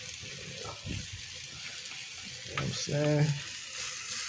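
Rice frying in a pan with a steady sizzle while a spatula stirs and scrapes through it. A short hum from the cook comes about three seconds in.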